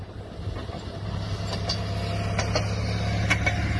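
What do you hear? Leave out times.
A rail motorcar (speeder) engine running steadily as the car approaches and passes close by, growing louder.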